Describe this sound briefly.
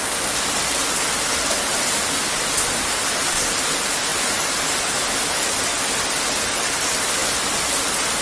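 Steady rain falling, an even hiss of many drops with a few slightly louder single drops.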